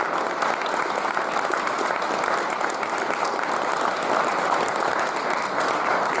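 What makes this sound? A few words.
audience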